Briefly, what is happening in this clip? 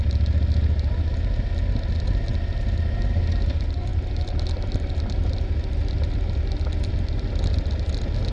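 Yamaha Super Ténéré parallel-twin motorcycle engine running at low road speed on a rough gravel descent. A steady deep rumble is overlaid with constant rattling and clatter from the bike jolting over the bumps.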